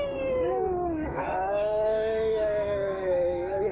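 A person's long, drawn-out wailing cry with a sliding pitch: a shorter falling wail, then one long held call from about one and a half seconds in.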